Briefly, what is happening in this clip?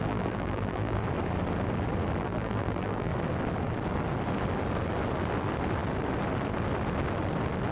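DJI Phantom quadcopter's motors and propellers, heard from the GoPro mounted on the drone: a steady buzzing hum with a held low tone, and wind rushing over the microphone.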